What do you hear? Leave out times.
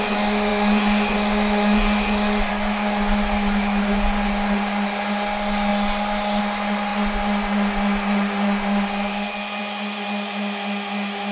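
Corded electric detail sander running steadily against a recurve bow limb, sanding off the old cracked clear coat.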